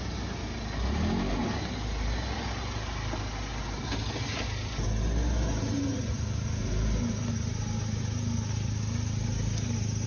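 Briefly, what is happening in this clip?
Suzuki Jimny 4x4's engine running as it drives off-road through brush.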